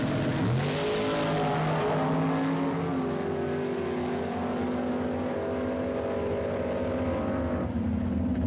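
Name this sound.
race car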